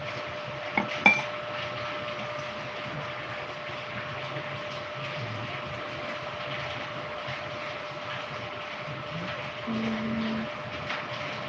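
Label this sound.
spoon and mug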